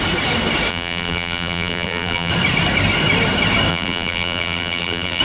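City street traffic noise. An emergency-vehicle siren, wailing up and down in pitch, comes in about four seconds in and grows louder.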